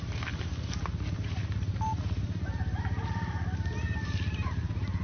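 A rooster crowing once, a single drawn-out call starting about two and a half seconds in and lasting about two seconds, heard faintly over a steady low rumble.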